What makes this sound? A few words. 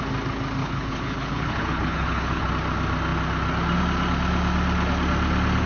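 backhoe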